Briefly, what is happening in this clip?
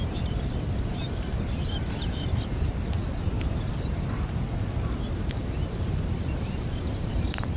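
Steady low rumble with small birds chirping throughout.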